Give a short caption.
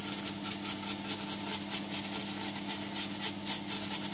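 Paintbrush bristles sweeping and scratching milling dust off a freshly engraved copper-clad circuit board, in many short strokes over a steady low hum.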